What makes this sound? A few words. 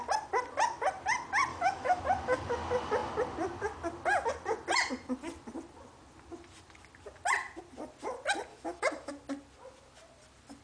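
puppy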